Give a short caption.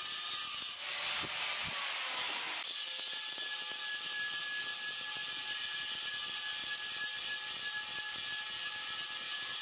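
Handheld electric power tool working granite, running with a steady high whine.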